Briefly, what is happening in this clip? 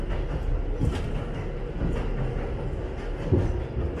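New York City subway train running on its track, heard from inside the car.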